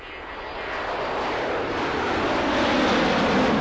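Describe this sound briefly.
Wind rushing past a car's open side window while driving.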